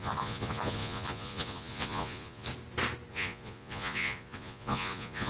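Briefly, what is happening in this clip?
Golden Retriever puppy chewing and gnawing on a plastic toothbrush: irregular soft clicks and crunches of teeth on the brush.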